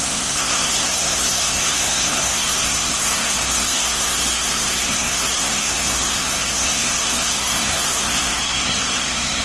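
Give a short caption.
Sawmill machinery running steadily, a powered saw and its engine cutting coconut timber.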